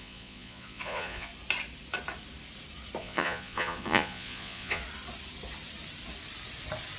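Freshly added sliced onions sizzling in hot butter and oil in a non-stick frying pan: the start of sautéing. A wooden spatula stirs them, scraping and tapping against the pan several times in the first half.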